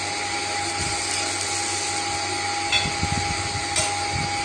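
Steady hiss of a dosa frying on an iron tawa, with a faint steady whine underneath, and a few light clicks and scrapes of a metal ladle on the pan about three and four seconds in as the dosa is folded.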